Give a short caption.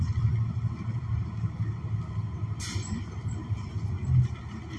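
Cabin noise of a New Flyer XN40 transit bus under way: the Cummins Westport ISL G natural-gas engine and road rumble steadily.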